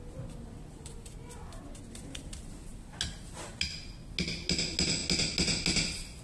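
Small steel pistol parts clinking as they are handled in a plastic parts tray. Faint ticks come first, then two sharp clicks, then a quick run of about seven sharp metallic clinks with a ringing note over about a second and a half.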